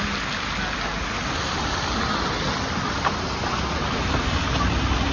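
Steady outdoor background noise, an even hiss without a clear source, with a faint click about three seconds in.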